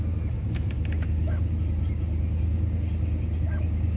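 Steady low rumble of a vehicle's engine running, with a few faint clicks and short, faint high calls in the distance.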